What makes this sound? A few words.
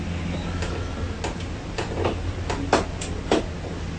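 model locomotive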